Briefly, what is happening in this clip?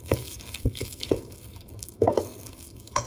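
Wooden spoon stirring seasoned ground chicken in a stainless steel bowl.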